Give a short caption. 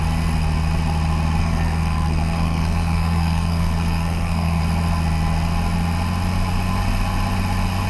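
Fendt 714 tractor's six-cylinder diesel engine running steadily under load while pulling a land-leveling implement, heard from outside the cab, with a steady high whine above the engine note.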